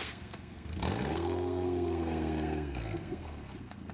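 Subaru flat-four engine in a swapped VW Beetle accelerating away. A short rush of noise at the start, then the engine revs up sharply about half a second in, holds high for a couple of seconds, and drops back near the end.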